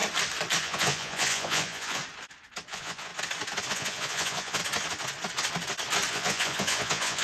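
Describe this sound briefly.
Sealed plastic bucket of honey must with whole Kopi Luwak coffee beans inside being shaken hard, the beans rattling against the plastic like a giant maraca.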